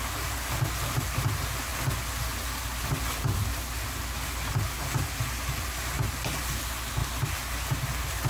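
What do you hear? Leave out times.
Beef, oyster mushrooms and sliced vegetables sizzling in a frying pan while a wooden spatula stir-fries them, with irregular soft knocks of the spatula against the pan.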